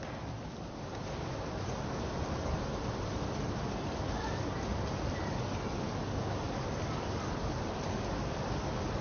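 Steady rain-like patter of many frost-loosened autumn leaves falling through the branches and landing, with scattered small ticks.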